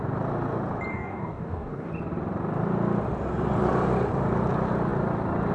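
Motor scooter's small engine running at low speed, its note swelling and easing as the rider works the throttle, over wind and road noise. A short high beep sounds about half a second in.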